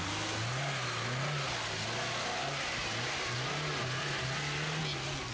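Lada Niva's engine revving under load, its pitch rising and falling unevenly as the 4x4 climbs out of a muddy rut and drives off along a dirt track, with a steady hiss over it.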